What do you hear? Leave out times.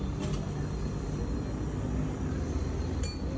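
Steady rumbling background noise of a busy street-food stall.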